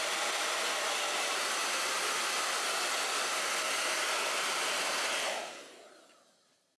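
Handheld hair dryer running, a steady loud rush of blown air that fades away about five and a half seconds in.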